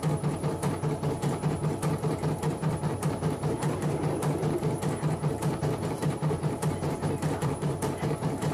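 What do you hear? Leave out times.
CNY portable computerised embroidery machine stitching steadily, its needle mechanism running in a fast, even rhythm.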